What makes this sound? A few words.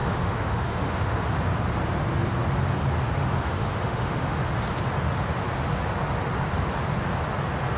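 outdoor ambience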